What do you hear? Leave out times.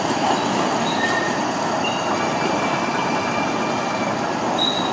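Alstom Citadis Dualis tram-trains running past at close range: a steady rolling rumble that builds louder, overlaid with thin high whines, some rising in pitch.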